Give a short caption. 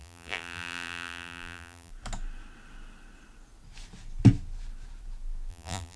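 Scattered clicks of a computer mouse, about nine at irregular intervals, a few with a low knock.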